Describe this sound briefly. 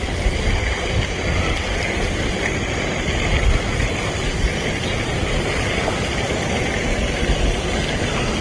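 Wind buffeting the microphone over a steady outdoor hiss, with a few soft thumps.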